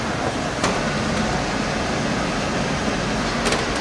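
Steady kitchen ventilation hum, with a single knock of a knife on a plastic cutting board a little under a second in while pork belly is being sliced. A short rattle of clicks comes near the end.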